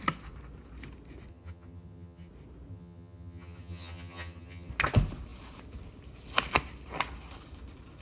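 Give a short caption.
Handling of a picture book: pages turned and paper rustling, with scattered short knocks and crinkles from hands on the book.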